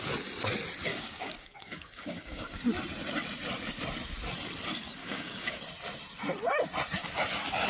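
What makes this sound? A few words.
dog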